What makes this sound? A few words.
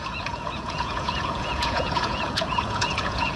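bird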